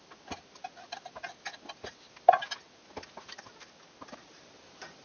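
Spoons clinking and scraping against metal dishes in irregular, scattered taps, with one sharper ringing clink about two and a half seconds in.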